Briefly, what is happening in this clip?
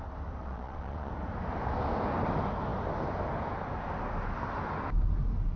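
Outdoor traffic noise: a steady low rumble.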